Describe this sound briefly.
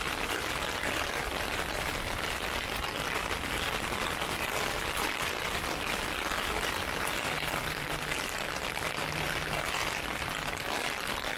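Steady rain falling on a clear plastic umbrella held overhead: a dense, even spatter of individual drop hits.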